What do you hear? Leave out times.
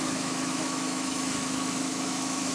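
Plastic crusher (granulator) running on its 37 kW motor: a loud, steady mechanical hum and whir of the motor and cutting rotor.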